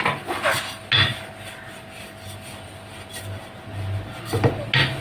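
Five or so light clinks and knocks from handling pieces of dough and kitchen utensils on a steel plate and a pastry board. The sharpest comes about a second in, and another comes near the end.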